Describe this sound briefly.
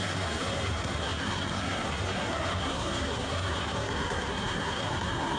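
Paramotor engine idling steadily.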